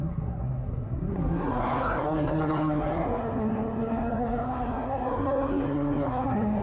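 Motorcycle engine running, then revved about a second in: the pitch rises and gets louder, peaks about a second later and eases back, then the engine runs on steadily at a faster pace than at the start.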